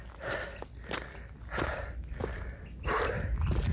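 Footsteps of a hiker walking on a dry dirt trail, coming at a steady walking pace of about one and a half steps a second, over a low steady rumble on the microphone.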